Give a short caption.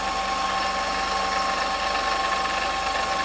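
Milling machine spindle running with an end mill cutting white plastic stock held in a 4th-axis chuck: a steady whine with two high tones over an even cutting noise.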